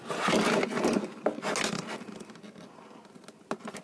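Toy packaging being opened by hand: crinkling and rustling in bursts, loudest about half a second to a second in and again just before two seconds, then softer handling noise.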